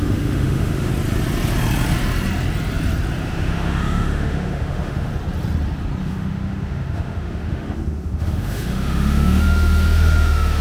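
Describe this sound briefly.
Street traffic of motorcycles and cars passing.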